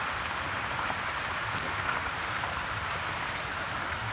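Steady outdoor background hiss with a few faint scattered ticks and crackles.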